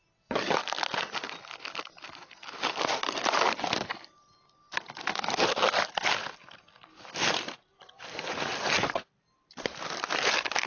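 Rustling, scraping handling noise from the recording device's microphone rubbing against fabric as it is moved, in four long bursts with short pauses between them.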